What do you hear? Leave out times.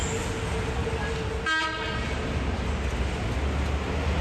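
A New York subway train rumbling steadily across the Manhattan Bridge, with a faint whine sinking slightly in pitch.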